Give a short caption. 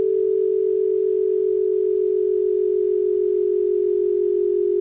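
Emergency alert attention tone.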